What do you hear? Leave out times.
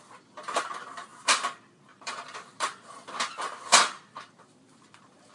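Aluminium ladder clanking and rattling in irregular sharp metallic knocks as it is shifted into place and climbed, with quieter gaps between bursts of knocks.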